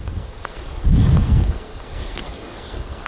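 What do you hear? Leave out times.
Footsteps on a wood-chip garden path with rustling, and low rumbles of wind on the microphone.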